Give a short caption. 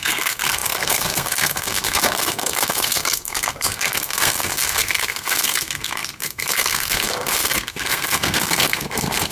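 Thin clear plastic bag crinkling continuously with many sharp crackles as hands pull it open and slide a plastic model-kit sprue out of it.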